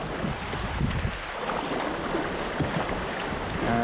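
River current rushing and lapping against a moving canoe's hull, with a few brief paddle strokes splashing in the water.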